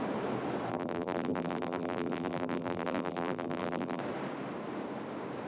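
A steady rushing noise that stays even, easing slightly in level about three and a half seconds in.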